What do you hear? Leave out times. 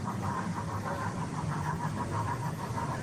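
OO gauge model of an SE&CR D class steam locomotive running with its coaches on model railway track.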